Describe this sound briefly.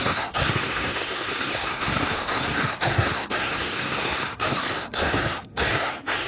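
Electric drill with a mixing paddle stirring groundbait, its motor whine dipping and rising under load.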